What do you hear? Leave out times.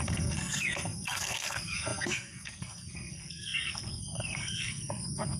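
Hands splashing and rubbing small brinjals in water in a steel plate, washing them.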